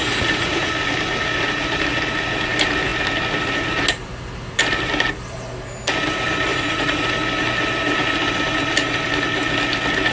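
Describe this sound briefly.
Stepper motor driving a 3D-printed plastic planetary gearbox: a steady electric whine mixed with the plastic gears meshing, with occasional sharp clicks.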